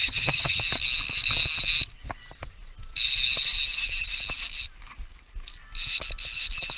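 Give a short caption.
Fishing reel's drag buzzing in four runs as a hooked salmon pulls line off.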